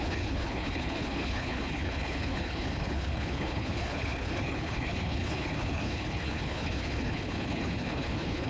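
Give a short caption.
Freight cars of a mixed freight train rolling past, a steady rumble of steel wheels on rail with faint high-pitched wheel squeal over it.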